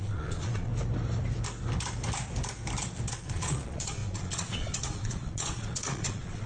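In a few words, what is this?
clicks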